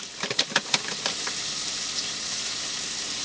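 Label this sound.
frying food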